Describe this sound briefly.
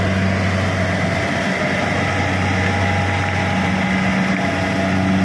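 Kubota DC-70 Pro rice combine harvester's diesel engine running steadily with a low hum while the machine cuts and threshes rice.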